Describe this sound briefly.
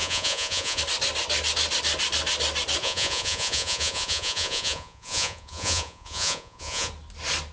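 Abrasive paper rubbed by hand over an old forged hammer head held in a vise, in quick back-and-forth scratching strokes.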